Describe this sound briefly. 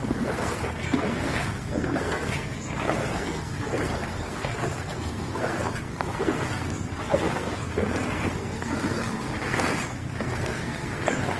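Floodwater on a road splashing and sloshing, with many short sharp splashes over a steady low engine hum.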